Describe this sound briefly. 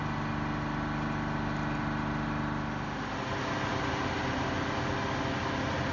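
Detroit Diesel 12V71 two-stroke V12 running steadily on a 235 kW generator set.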